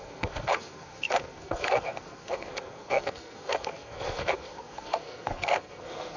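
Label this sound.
footsteps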